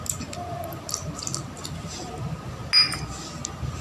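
Light metal clinks on a stainless steel mixing bowl holding cake batter and a wire whisk: a few faint ticks, and one sharp ringing clink about three seconds in.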